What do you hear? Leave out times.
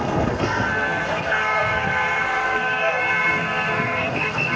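Many voices shouting over a steady outdoor din.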